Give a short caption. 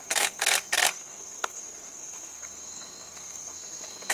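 Bursts of camera shutter clicks over a steady high insect chorus.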